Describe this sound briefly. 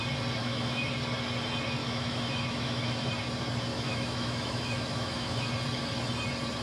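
Metal lathe running steadily with a large piston casting spinning in the chuck while the piston-ring grooves are cut.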